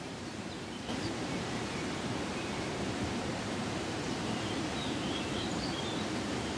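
River water rushing over rocks in a gorge, a steady even rush that gets louder about a second in.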